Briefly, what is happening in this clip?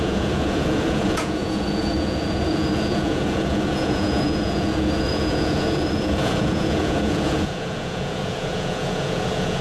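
Steady mechanical running noise of pressure-casting machinery, with a hum.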